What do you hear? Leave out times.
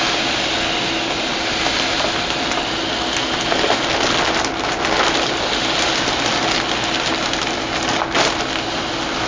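Granulated corn cob tumbling media pouring from a plastic bag into a tumbler bowl: a steady dry hiss of grains with many small ticks and the bag crinkling.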